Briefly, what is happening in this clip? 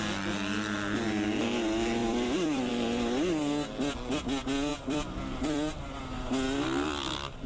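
Dirt bike engine running while being ridden, its revs climbing and dropping over and over.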